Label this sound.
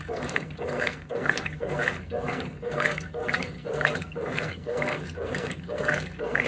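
washing machine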